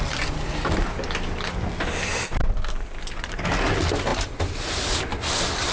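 Handling noise of a stiff Hypervent mattress underlay mat: rustling and rubbing as it is carried in and laid onto a plywood bed platform, with a few light knocks.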